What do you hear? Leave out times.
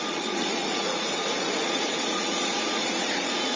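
Robot arm's rotary polishing tool running steadily with a whine over a hiss, the whine dipping slightly in pitch now and then.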